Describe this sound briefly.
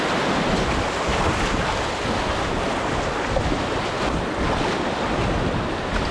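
Whitewater rapids of a creek in high release flow rushing around a kayak, heard close from the boat with wind buffeting the microphone.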